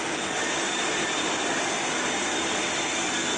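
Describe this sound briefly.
Vertical milling machine running steadily.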